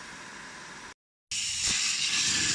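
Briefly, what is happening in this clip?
Pressurised gas blasting out of an air conditioner's open refrigerant line while the system is flushed: a loud, steady hiss that starts abruptly, spraying out oil and dirt.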